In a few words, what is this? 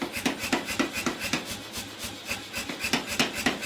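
power hammer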